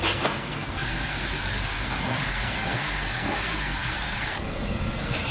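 A steel roller shutter rattles briefly as it is pulled up. From about half a second in, a car engine is running steadily.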